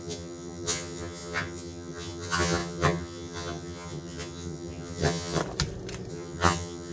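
Raw ground turkey being handled and dropped into an enamelled cast-iron pot: scattered soft taps and a few sharp clicks over a steady low hum.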